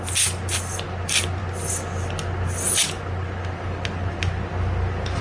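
Aerosol can of oil spraying through its thin straw in several short hissing bursts. The oil is going onto the seized anti-reverse lever shaft of a Shimano Baitrunner 12000D spinning reel to free it up.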